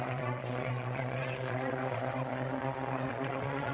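Piston engines of a formation of propeller-driven aerobatic aircraft droning overhead. The tone is steady and its pitch drifts slowly as the planes manoeuvre.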